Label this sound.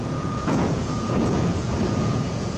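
warning beeper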